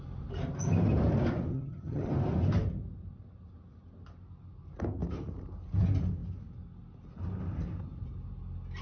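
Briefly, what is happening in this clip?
Ford 6.4 Power Stroke V8 turbodiesel idling steadily.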